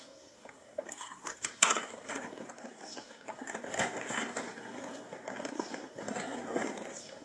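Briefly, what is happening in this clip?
Rustling and scattered clicks of handling near a ceramic plate on street tiles.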